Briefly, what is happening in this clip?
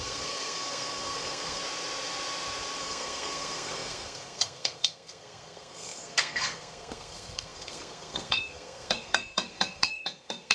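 Forge air blower running steadily as the rebar heats.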